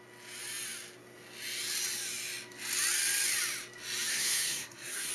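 LEGO NXT geared motors whirring in about five short bursts as the robot drives and turns under joystick control, each burst's whine rising then falling in pitch as the motors speed up and slow down.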